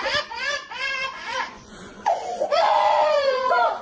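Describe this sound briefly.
A toddler crying in short wavering sobs.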